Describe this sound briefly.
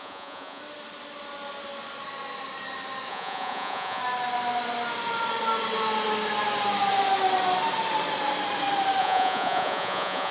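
A DB Regio class 425-family electric multiple unit braking into the platform. Its traction motors whine in several tones that fall steadily in pitch and grow louder.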